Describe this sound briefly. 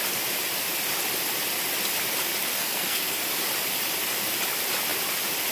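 Rocky stream running steadily, a constant rush of water, with a few short scrapes and knocks from a twig broom sweeping mud along a concrete channel.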